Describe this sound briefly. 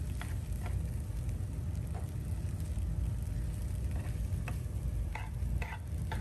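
Rice and chopped chicken frying in a pan on a gas stove, with a steady sizzle. A metal spoon stirs the food, scraping and knocking against the pan in short sharp clicks.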